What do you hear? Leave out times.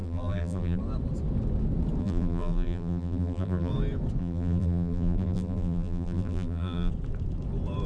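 Honda car driving on a dirt road, heard from inside the cabin.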